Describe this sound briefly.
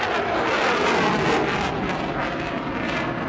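Lockheed Martin F-22 Raptor's twin Pratt & Whitney F119 turbofans passing low overhead.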